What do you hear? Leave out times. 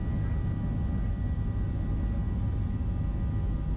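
Boeing 737-800's CFM56-7B jet engines heard from inside the cabin, spooling up to takeoff power.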